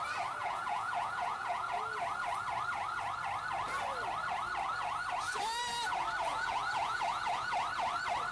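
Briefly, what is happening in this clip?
Emergency vehicle siren sounding in a fast yelp.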